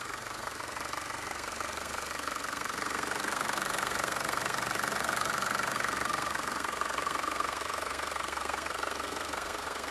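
Mitsubishi Rosa's 4M51 four-cylinder diesel engine idling steadily, heard through the open engine hatch in the cab. It grows louder for a few seconds in the middle, then eases back.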